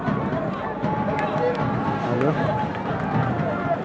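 Voices talking and calling out over the live sound of a football match, with a few sharp clicks.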